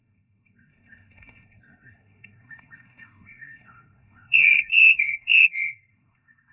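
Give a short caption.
Female white-rumped shama in breeding condition calling for a male.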